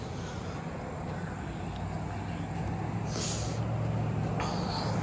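A vehicle engine running steadily, a low hum that grows slowly louder, with a short hiss a little past halfway and another near the end.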